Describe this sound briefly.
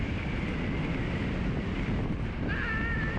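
Wind buffeting the action camera's microphone with a steady low rumble as an electric mountain bike rolls along a dirt singletrack.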